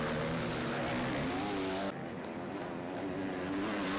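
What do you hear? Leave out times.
Motocross bike engines revving hard at race pace, the pitch climbing and dropping again and again as the throttle is worked through jumps and corners.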